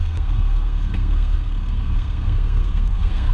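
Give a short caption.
Cessna 162 Skycatcher's Continental O-200 four-cylinder air-cooled engine running at low taxi power, heard from inside the cockpit as a steady low drone. Its speed shifts slightly a few times.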